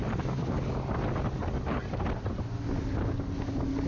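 Outboard-powered center-console boat running at speed through chop: a 200 hp Evinrude E-TEC outboard hums steadily under heavy wind buffeting on the microphone and water splashing against the hull. About two and a half seconds in, the engine note shifts higher.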